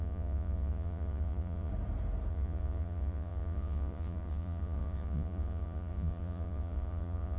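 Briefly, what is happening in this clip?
Semi truck's diesel engine running steadily at low speed, heard from inside the cab as a constant low rumble with a faint steady whine above it.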